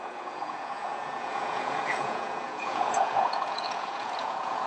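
Radio-controlled scale dump truck and excavator running on a dirt course: a steady mechanical hum from their motors and drive, with a brief crackle about three seconds in.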